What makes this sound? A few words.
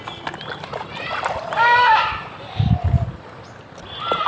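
splash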